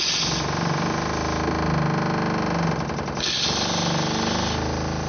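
RV toilet flushing with pink RV antifreeze spraying into the bowl, starting suddenly and coming in two spurts. Under it the camper's 12-volt water pump hums steadily, pushing antifreeze through the plumbing lines to winterize them.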